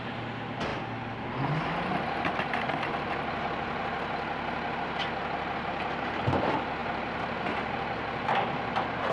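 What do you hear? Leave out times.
Rear-loading garbage truck's diesel engine idling steadily.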